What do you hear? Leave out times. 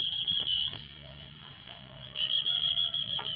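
Shredded newspaper rustles and crackles as Shih Tzu puppies scramble and wrestle in it.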